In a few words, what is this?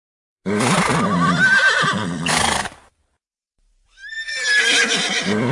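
horse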